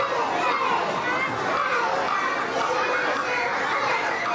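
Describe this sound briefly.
Many young children's voices talking and calling out at once, a steady overlapping babble of kids in a large room.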